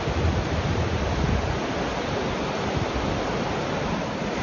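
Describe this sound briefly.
Sea surf breaking and washing up a sandy beach in a steady rush, with wind gusting on the microphone.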